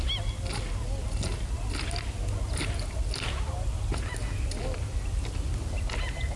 Whitepark Bay, Northern Ireland - An unbelievably calm day, springtime activity in the natural amphitheater
At this jagged promontory in the stunning Northern Ireland coastline the cliffs and bare rocks form a natural amphitheater that gives the soundscape a reverberant quality it would not have in the open. On this unbelievably warm, calm day it creates a very special atmosphere. Gulls, eider ducks, oystercatchers, rock pipits, cormorants and people all contribute. The distant shouts are an extreme sports group (Aquaholics) that leap off cliffs into the sea below. The rather sinister bass is a helicopter for wealthy tourists to see the view from above. They regularly fly over but even when on the ground the drone, 5km away, is constant and never stops.